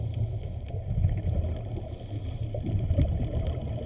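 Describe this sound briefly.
Muffled underwater water noise picked up by a camera below the surface.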